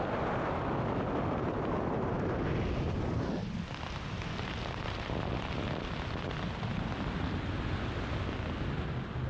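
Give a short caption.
Wind rushing over the camera microphone of a skydiver flying under an open parachute canopy.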